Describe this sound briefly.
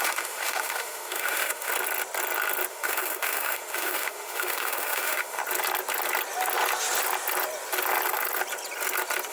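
Hand plane scraping along a narrow wooden strip in short, uneven strokes, with scattered light clicks and knocks of the tool against the wood and bench.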